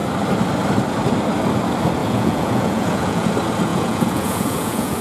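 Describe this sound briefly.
Diesel multiple unit with a Class 142 Pacer at the rear pulling away. Its engines and wheels make a steady rumble that fades as the train recedes.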